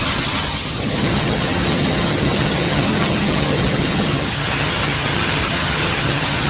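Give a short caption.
Steady rushing of a mountain waterfall and its stream, an even hiss of falling water.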